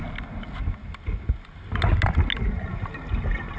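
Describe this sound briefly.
Scuba diver breathing underwater through a regulator: irregular bursts of exhaled bubbles gurgling and rumbling.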